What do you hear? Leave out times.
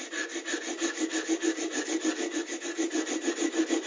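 A steel chisel held in a homemade wooden sharpening jig with a roller is pushed rapidly back and forth over sandpaper, its bevel scraping against the abrasive in quick strokes.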